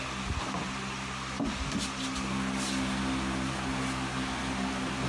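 Handling knocks and clicks from a microphone scissor-arm stand and pop filter being adjusted, the loudest about one and a half seconds in, over a steady mechanical hum.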